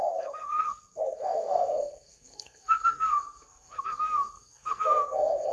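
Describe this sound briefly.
Spotted doves cooing.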